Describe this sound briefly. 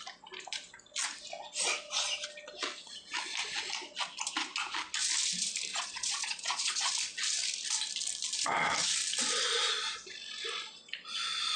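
A man eating chicken curry with his hands, close to the microphone: chewing with many short mouth clicks and smacks, and a few longer slurps.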